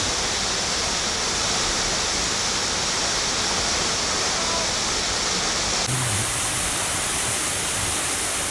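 Kynrem Falls pouring down onto the boulders at its foot: a steady, unbroken rush of falling water.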